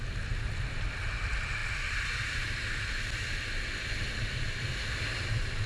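Surf washing and breaking on a shingle beach, steady throughout, with wind rumbling on the microphone.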